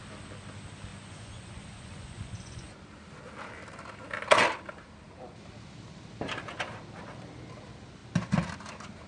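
Handling noise of a large metal tray holding a foil-wrapped pumpkin being set down on the ground: a few short knocks, scrapes and foil rustles, the loudest about halfway through and another pair near the end.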